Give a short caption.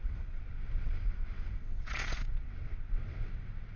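Wind buffeting the camera microphone as a splitboard rides through powder snow.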